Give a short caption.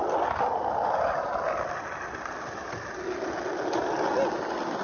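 Skateboard wheels rolling steadily.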